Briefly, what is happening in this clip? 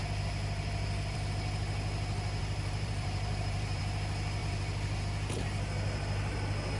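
LT35 band sawmill's engine running steadily at idle.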